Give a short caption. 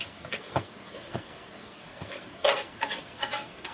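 Metal cooking pots and lids clinking and scraping, with water sloshing, as grain is washed and handled over a wood fire.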